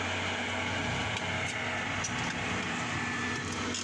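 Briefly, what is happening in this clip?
Heavy diesel engine, most likely the Hitachi EX200 excavator's, running steadily with a constant low drone.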